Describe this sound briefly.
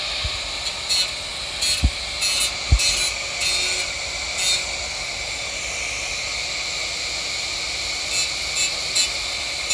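Electric angle grinder switched on and running with a steady high whine. Its disc bites the steel rim of a clothes-dryer drum in several short bursts of harsh grinding, throwing sparks.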